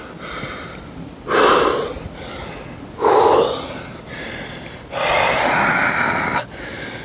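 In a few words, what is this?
breathing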